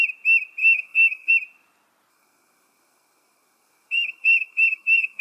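Two runs of short, identical high whistled chirps, about three a second, with a gap of silence between them and a sharp click during the second run.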